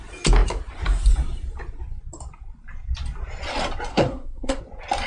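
Irregular light clicks, taps and rustles of trading cards being handled and set down on a desk.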